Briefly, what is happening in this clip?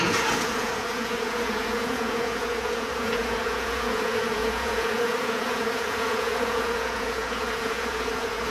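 Honeybees buzzing in a steady drone, with a few sharp knocks cutting through it.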